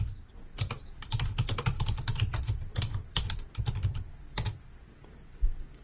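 Typing on a computer keyboard: a run of keystrokes for about four seconds, then one last separate keystroke near the end as the typed command is entered.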